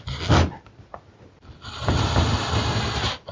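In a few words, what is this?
impact driver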